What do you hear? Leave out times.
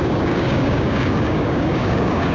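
Military jets of an aerobatic demonstration team flying overhead in smoke-trailing formation: loud, steady jet engine noise with no let-up.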